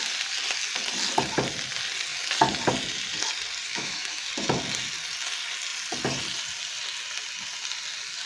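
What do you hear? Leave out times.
Vegetables sizzling in a cast-iron skillet while being stirred.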